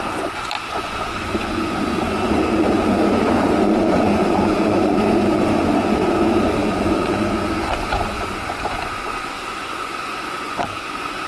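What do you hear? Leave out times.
1-inch-scale Little Engines Pacific live-steam locomotive standing in steam.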